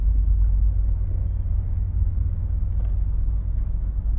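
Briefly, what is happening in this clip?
Steady low engine rumble of boats at a ferry harbour, with outdoor traffic-like hum.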